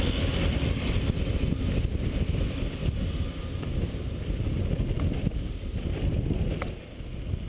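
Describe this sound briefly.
Mountain bike descending a trail, heard from a camera mounted on the rider or bike.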